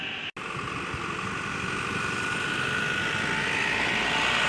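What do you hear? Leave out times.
Road traffic: car and truck engines running and passing close by, swelling and fading, with the sound changing abruptly several times.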